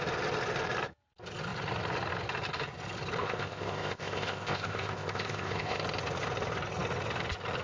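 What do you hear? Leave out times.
Scroll saw running steadily, its fine reciprocating blade cutting the curved outline of a thick layered wood blank. The sound stops abruptly for a moment several times.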